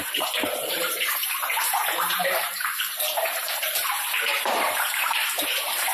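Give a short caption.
Water pouring from a hole in the rock ceiling into a full tank, a steady splashing into the water surface.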